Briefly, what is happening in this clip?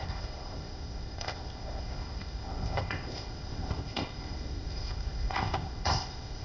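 A wooden spoon stirring milk in a stainless steel saucepan, with scattered sharp knocks against the pan.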